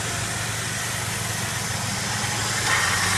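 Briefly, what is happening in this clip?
Jeep engine idling steadily, heard up close at the front of the engine where the serpentine belt runs over its pulleys.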